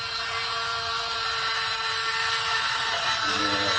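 Dremel Micro cordless rotary tool running at a steady high whine, its 60-grit sanding drum grinding excess solder off a gold bullet connector.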